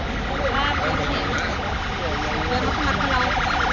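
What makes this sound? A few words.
siren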